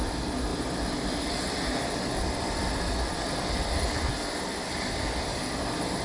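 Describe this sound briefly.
Strong wind buffeting the microphone over steady airport hum beside a parked Boeing 727-200 freighter.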